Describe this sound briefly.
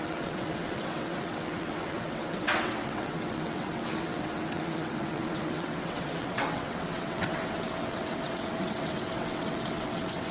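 Food sizzling on a hot, oiled grill: a steady hiss throughout, with a few sharp clicks and a faint steady hum underneath.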